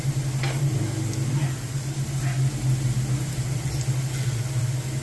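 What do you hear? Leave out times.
Steady low mechanical hum of a running motor or fan.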